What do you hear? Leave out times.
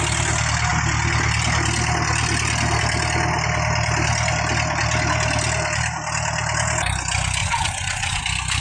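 Engine of a homemade tracked rice-hauling crawler running steadily under a load of about 50 bags of rice as it works through a muddy harvested paddy.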